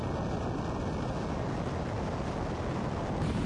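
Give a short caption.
Ka-52 attack helicopter's rotors and engines running loud and steady, heard from a camera mounted on the fuselage, with wind noise on the microphone. The sound shifts abruptly several times.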